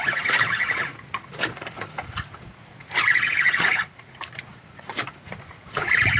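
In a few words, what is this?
fishing reel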